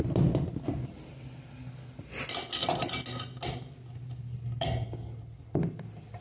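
A steel Allen key clinking and scraping against the set screw and chrome body of a tub spout while the set screw is tightened. The clicks come in short scattered clusters with gaps between them.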